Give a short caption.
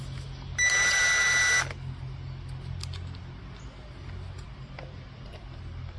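Cordless impact driver running in the valve cover bolts on a small overhead-valve engine.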